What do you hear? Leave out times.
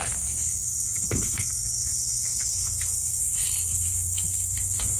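A cat eating dry kibble from a dish, with a handful of sharp crunches and clicks scattered through. A steady high hiss and a low hum run underneath.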